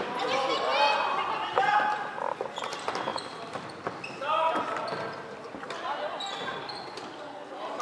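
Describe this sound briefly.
Sounds of an indoor floorball game: players calling and shouting to each other across the court, with sharp clicks and knocks of sticks and ball on the court.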